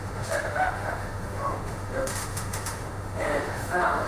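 Distant stage dialogue, voices picked up from across a theatre in short phrases, over a steady low hum, with a few light clicks a little past two seconds in.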